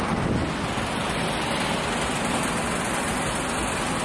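Wind buffeting the microphone: a steady rushing rumble, heaviest in the low end.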